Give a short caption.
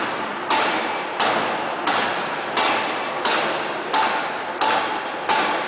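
Electro-hydraulic open-die forging hammer striking a red-hot steel shaft blank, forging it into a shaft.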